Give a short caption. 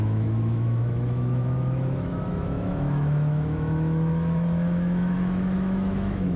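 Volkswagen Golf Mk1's four-cylinder engine heard from inside the car, pulling hard with its pitch rising.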